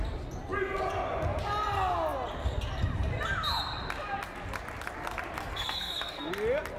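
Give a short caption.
Basketball bouncing on a gym's hardwood floor during play, amid the voices of players and spectators echoing around a large gym.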